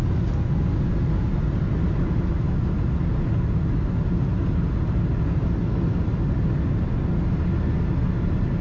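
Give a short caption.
Boeing 777-300ER's GE90 engines spooling up to takeoff thrust, heard from inside the cabin.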